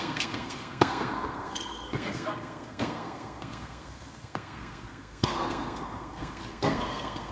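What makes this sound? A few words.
tennis ball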